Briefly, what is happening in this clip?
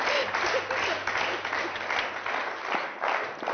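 Studio audience applauding.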